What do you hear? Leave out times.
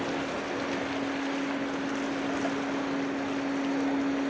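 Car ferry Isemaru's machinery running steadily at the berth: an unbroken hum on one pitch over an even wash of engine and wind noise.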